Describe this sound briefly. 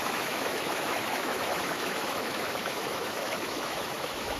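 Shallow stream rushing over rocks, a steady splashing hiss of running water.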